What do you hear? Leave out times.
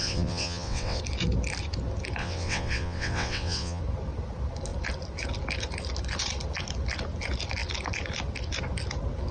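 A 19-week-old chihuahua puppy gnawing at a chew stick held out in a hand: faint, irregular chewing clicks and small crunches, with some licking.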